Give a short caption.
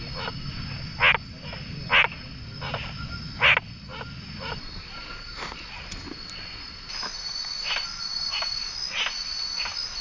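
Night-time rainforest chorus.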